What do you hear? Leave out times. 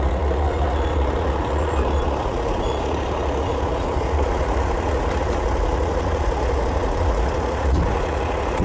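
Fire truck's diesel engine running as the truck manoeuvres.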